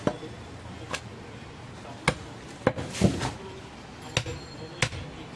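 A long, heavy butcher's knife chopping through goat meat into a wooden stump chopping block. About eight sharp thuds come at uneven spacing, roughly one a second, and one near the middle is louder.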